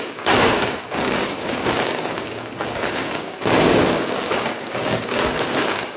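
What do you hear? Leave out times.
Clear plastic garment bag crinkling and rustling as it is handled and pulled open.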